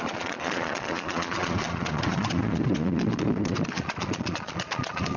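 Hooves of a horse pulling a tanga (two-wheeled horse cart) clip-clopping rapidly on a paved road at a fast trot, with a steady rushing noise under them that swells about two and a half to three and a half seconds in.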